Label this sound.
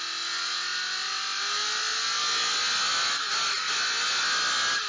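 truck engine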